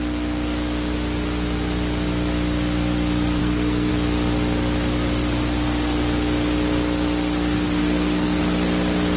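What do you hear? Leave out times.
Steady hiss and electrical hum of an old videotape playing a blank stretch with no programme sound, growing slowly a little louder.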